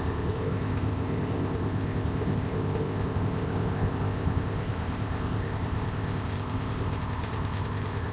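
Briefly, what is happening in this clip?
Hino F21C 21-litre V8 diesel engine of a tracked paddy-puddling tractor running steadily with a low, even drone.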